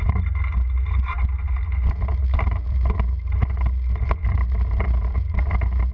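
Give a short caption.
Bicycle ride heard through a bike-mounted GoPro: a loud, steady low rumble of wind and road vibration on the camera's microphone, with scattered small knocks and rattles from bumps in the pavement.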